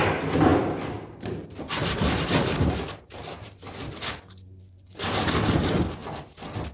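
A short piece of PVC pipe sanded by hand against sandpaper: rough scraping strokes in several runs with short pauses, smoothing the burrs left by a hacksaw cut.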